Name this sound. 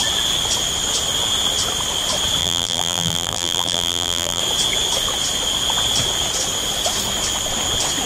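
insect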